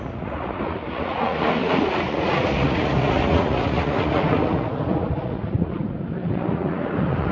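Jet noise from a formation of Blue Angels F/A-18 jets flying over, a rushing sound that swells to its loudest mid-way and then fades. It breaks off abruptly near the end.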